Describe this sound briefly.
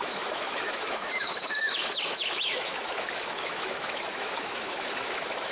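Shallow river rushing and rippling steadily over stones and gravel.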